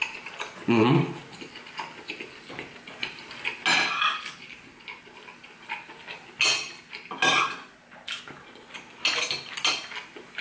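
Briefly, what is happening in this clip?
Metal fork clinking and scraping against a ceramic plate while rice and fried chicken are eaten.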